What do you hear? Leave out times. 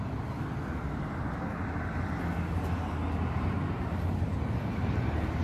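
Steady city street traffic: cars and other motor vehicles passing on the road alongside.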